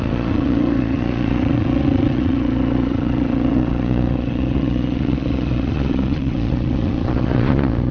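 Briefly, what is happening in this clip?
Dirt bike engine running while riding, its note shifting up and down with the throttle, with a couple of brief clatters.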